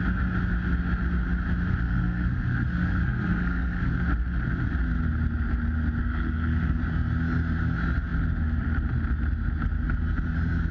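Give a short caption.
Polaris 340 Classic snowmobile's two-stroke engine running steadily under way, its pitch easing and rising a little a few times as the throttle changes.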